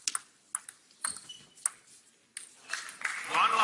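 Table tennis ball being hit and bouncing in a rally, sharp clicks every half second or so, followed near the end by a loud shout as the point is won.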